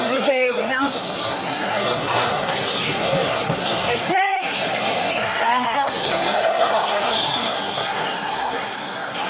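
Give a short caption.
Live basketball game sound in a large gym: the ball bouncing on the hardwood floor and sneakers squeaking, with voices of players and spectators carrying through the hall.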